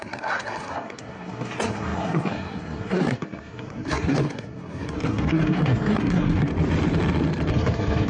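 A car engine running, a steady low hum that sets in about halfway through, after a few short knocks and handling noises.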